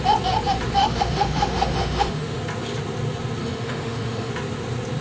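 A woman laughs in quick repeated bursts for about two seconds, over the steady sizzle of chicken wings frying in butter in a covered pot; after the laughter stops, only the sizzle with faint crackles remains.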